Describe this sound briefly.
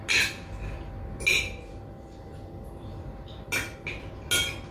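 Metal fork and spoon clinking and scraping against a ceramic plate while eating: about six sharp clinks with a short ring.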